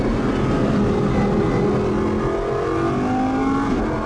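Supercar engine accelerating hard, its pitch climbing steadily for about three seconds, then dropping sharply near the end as it shifts up a gear.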